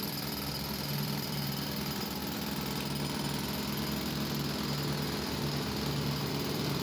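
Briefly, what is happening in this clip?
Pneumatic jackhammer breaking up street asphalt, hammering loudly and continuously at a rapid rate.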